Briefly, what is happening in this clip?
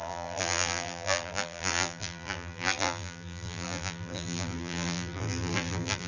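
Steel frame of a 10-cavity manual concrete-block press clanking and knocking as the mould is lifted, with an electric motor on the machine running briefly.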